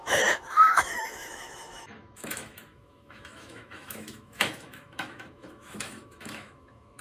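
A cat pawing and batting at a door and a toy caught in the gap beneath it: a run of light knocks and scrapes against the door, spaced irregularly, after a louder clatter about half a second in.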